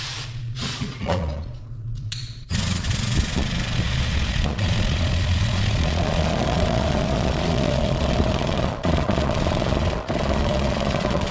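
Light metal clicks and knocks as parts are set in a shop press, then the press's air-over-hydraulic pump starts about two and a half seconds in and runs with a loud, steady buzzing rattle, pressing new bearings onto a final drive motor shaft. A steady whine joins the pump noise about halfway through.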